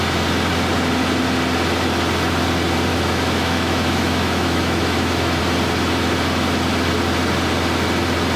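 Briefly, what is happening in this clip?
Aero Boero AB-115 light aircraft's single piston engine and propeller running steadily at takeoff and climb power, a loud, even drone heard from inside the cockpit.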